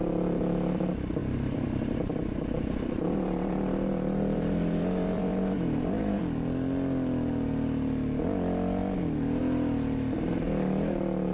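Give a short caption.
Dual-sport motorcycle engine running steadily under changing throttle, its pitch rising and falling repeatedly as the rider works it over rough trail.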